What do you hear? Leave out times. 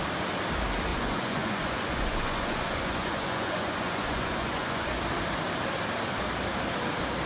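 Waterfall: white water pouring down a rocky cascade, a steady, dense rushing noise.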